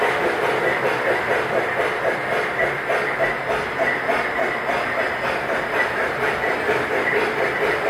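S-gauge American Flyer Polar Express model steam locomotive's onboard sound system chuffing steadily as the train runs, with the hiss and clickety-clack of the model train rolling along the track.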